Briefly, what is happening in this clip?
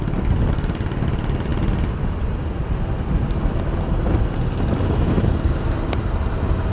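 Wind buffeting the microphone over engine and road noise from an Aprilia SXR160 scooter riding at speed on the highway, a dense steady rumble.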